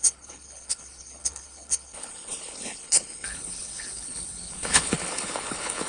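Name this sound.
rain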